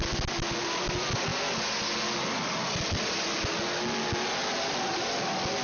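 Monster truck engines running and revving loudly in a stadium.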